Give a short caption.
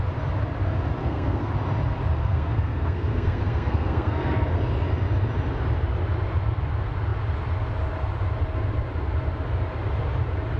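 Jet airliner engine noise: a steady deep rumble with a faint whine, slowly fading.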